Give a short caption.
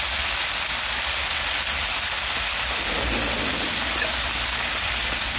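Chicken thighs and a creamy green bean casserole sizzling steadily on a Blackstone flat-top griddle.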